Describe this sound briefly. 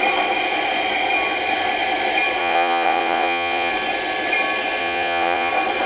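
Steady mechanical whirring like a small electric motor running, with several fixed whining tones over a hiss.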